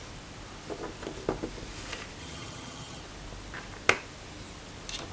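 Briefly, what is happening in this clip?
Small metal airsoft pistol parts being handled, wiped and set down on a wooden table: scattered clicks and light knocks.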